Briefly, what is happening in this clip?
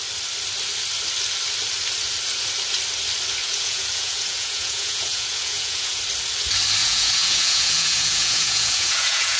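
Indian mackerel frying in oil in a pan.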